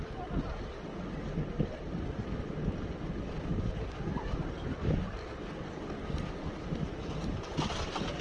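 Wind buffeting the microphone, an uneven low rumble; about seven and a half seconds in, a rougher hiss joins it.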